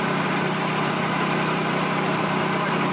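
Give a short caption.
Powerland 6500-watt portable generator's engine running steadily on natural gas, with an E3 spark plug fitted in place of the stock NGK plug.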